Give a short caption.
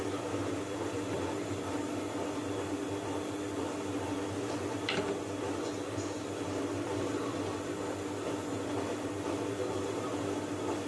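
Steady mechanical hum of a kitchen appliance, with three sharp knife taps on a wooden cutting board as a bamboo shoot is sliced.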